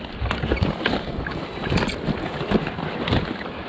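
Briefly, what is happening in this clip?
Footsteps and rustling as someone pushes through dry grass and brush.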